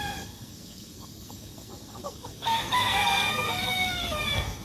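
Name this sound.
rooster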